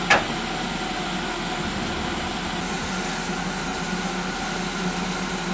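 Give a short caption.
BR Standard Class 4MT 2-6-0 steam locomotive standing in steam, giving a steady hiss and hum with a few constant tones.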